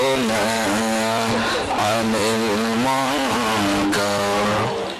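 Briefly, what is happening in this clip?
A man's voice chanting in long, melismatic phrases, held notes wavering up and down in pitch.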